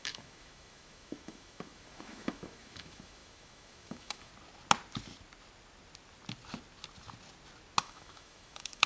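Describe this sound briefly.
Irregular light taps, clicks and crinkles of paper as fingers and a wooden toothpick work on a sheet of paper, nudging small red bits into a ring.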